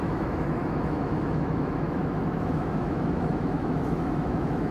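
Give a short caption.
Steady cabin noise of an aircraft in flight, heard from inside the cabin: an even rushing drone with a steady low hum, unchanging throughout.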